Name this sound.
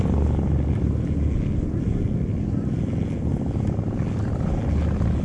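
boat engine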